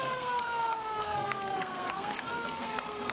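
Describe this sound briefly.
A large crowd clapping and cheering steadily.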